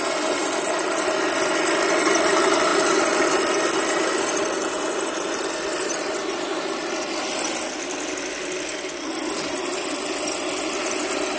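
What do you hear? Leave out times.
1/16-scale radio-controlled M1A2 Abrams tank driving on asphalt: a continuous, steady mechanical drone from the model, with a noisy whir of its drive and tracks underneath.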